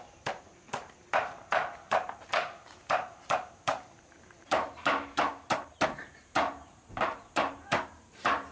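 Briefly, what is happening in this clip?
Knife chopping on a chopping board.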